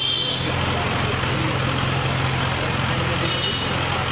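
Steady engine hum and street traffic noise heard from a moving vehicle, with a short high-pitched toot at the very start and a fainter one about three and a half seconds in.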